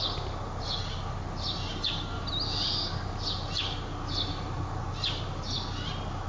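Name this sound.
bird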